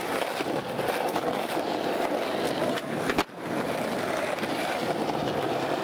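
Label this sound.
skateboard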